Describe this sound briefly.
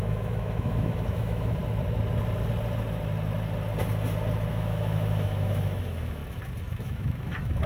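JCB 3DX backhoe loader's diesel engine running at working revs as it pushes soil with its front bucket.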